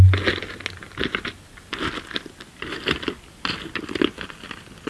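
An emu gives one deep booming thump just after the start, fading over about a second, while emus walk over stony ground with crunching footsteps about every half second.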